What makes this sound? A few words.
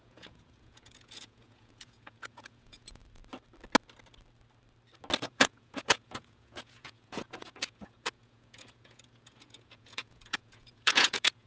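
tools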